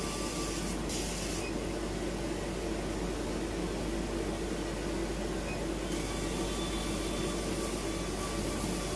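Double-head CO2 laser cutter running a cut: a steady machine whir and hum with a broad hiss, the hiss growing brighter about two-thirds of the way through.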